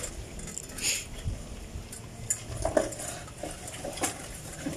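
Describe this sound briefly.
Dogs eating from food bowls: faint, scattered clicks and chewing noises from mouths and bowls.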